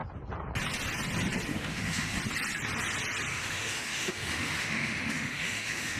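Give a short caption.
Storm wind gusting hard, with wind rumbling on the microphone.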